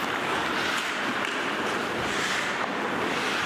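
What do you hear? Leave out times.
Ice hockey rink sound during play: a steady noisy hiss with skate blades scraping the ice in brief swishes and a few faint clicks of sticks and puck.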